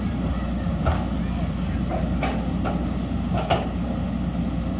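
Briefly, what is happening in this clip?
Hydraulic excavators' diesel engines running steadily as they dig in mud.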